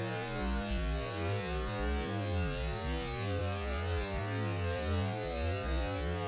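A low, steady hum.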